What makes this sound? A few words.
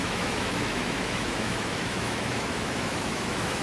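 background noise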